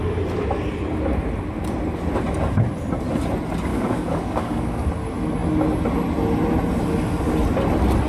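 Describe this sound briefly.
Demolition excavator's diesel engine running steadily, with scattered clanks and crunches of concrete and metal as it breaks up the building.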